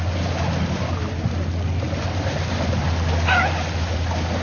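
Steady rush of river water, with one brief, sharp high-pitched call about three and a half seconds in.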